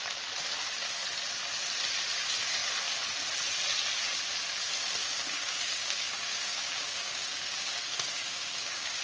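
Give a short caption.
Turmeric-coated fish pieces sizzling steadily as they fry in hot oil in a pan, with a few light clicks from stirring.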